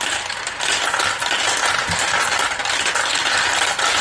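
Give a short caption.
A cupful of glass marbles clattering down a plastic marble run: a continuous dense stream of clicks and rattles as they roll through the tracks and funnels.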